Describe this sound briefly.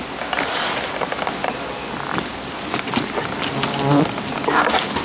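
English pointer dogs running and trotting over the leaf-littered forest floor: faint scattered pattering footfalls and rustles of leaves and twigs.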